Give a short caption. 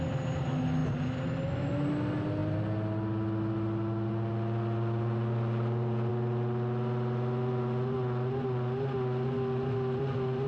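Unlimited hydroplane's Lycoming T55 turbine engine heard onboard at racing speed: a loud, steady whine over rushing wind and water.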